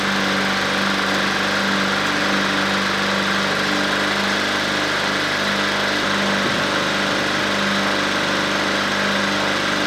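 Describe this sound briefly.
Small crawler dozer's engine idling steadily at a constant pitch.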